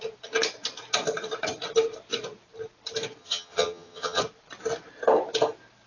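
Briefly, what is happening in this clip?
Small hand tool driving a screw into the corner of an aluminium-extrusion 3D-printer frame.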